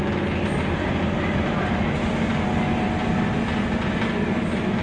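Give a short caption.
Cabin noise inside a Scania articulated bus under way: a steady low engine drone over a continuous rumble and rattle from the body and road.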